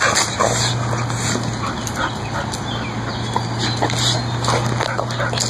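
A dog making faint sounds while being petted, with scattered short clicks and a steady low hum behind.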